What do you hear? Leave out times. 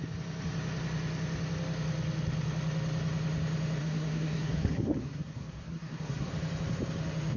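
Cummins 6.7-litre inline-six turbo diesel of a Dodge Ram 5500 bucket truck running with a steady hum while it drives the hydraulics of the Altec aerial boom as the basket is raised.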